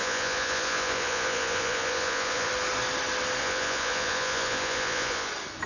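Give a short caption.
Magnetic drill press running under load, its bit cutting into thick steel plate: a steady motor whine that wavers slightly as feed pressure changes.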